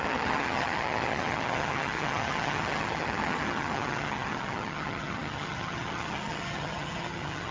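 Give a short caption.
City street traffic.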